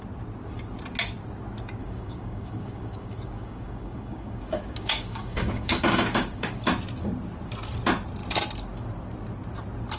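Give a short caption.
Scattered clicks, taps and light knocks from handling a 1:24 die-cast model car's metal body and plastic chassis, in short clusters with quiet gaps between.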